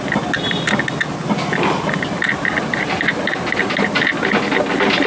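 Light, irregular clicks and taps of fingers turning and pressing the parts of a Beyblade spinning top together, several a second.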